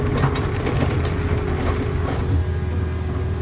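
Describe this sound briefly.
Takeuchi mini excavator's diesel engine running steadily. Over it come repeated metallic clanks, rattles and scraping from the tracks and bucket as the machine travels and works the dirt while backfilling a ditch.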